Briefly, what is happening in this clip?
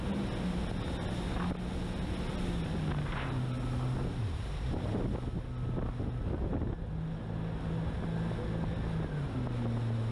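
Jet ski engine running under way, its pitch dropping and climbing again several times as the throttle is eased and opened, over a steady rush of water and wind.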